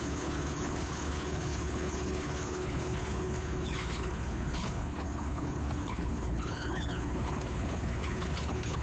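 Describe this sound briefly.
Bobcat E35 compact excavator's diesel engine running steadily under hydraulic load as it grabs and carries a log.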